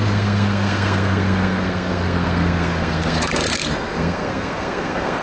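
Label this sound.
stream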